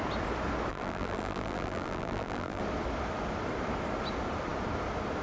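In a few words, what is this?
birds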